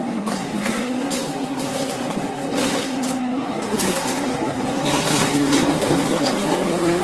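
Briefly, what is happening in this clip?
Orion V city bus with a Cummins M11 diesel and Allison B400R automatic transmission on the move.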